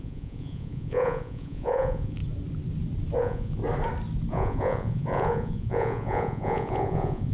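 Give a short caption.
Six-week-old German Shorthaired Pointer puppies yapping and barking in play.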